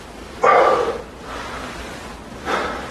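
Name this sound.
breathing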